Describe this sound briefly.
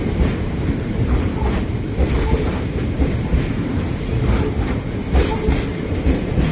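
Southeastern Class 707 (Siemens Desiro City) electric multiple units pulling out.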